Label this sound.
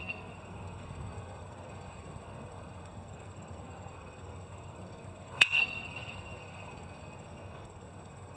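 baseball bat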